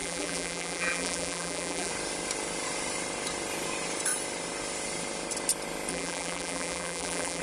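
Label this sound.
hand tools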